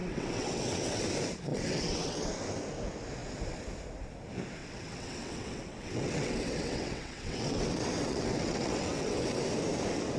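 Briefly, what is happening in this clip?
Skis sliding and turning on groomed snow, with wind rushing over the skier's microphone.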